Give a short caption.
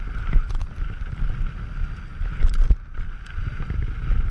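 Wind buffeting the camera microphone as a Scott Gambler 720 downhill mountain bike runs fast down a gravel track, with many sharp rattles and clicks from the bike and tyres over the stones and a steady high hum.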